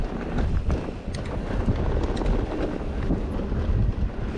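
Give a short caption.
Wind buffeting an action camera's microphone as a mountain bike rides fast down a dirt forest trail, with a steady low rumble of tyres over the ground.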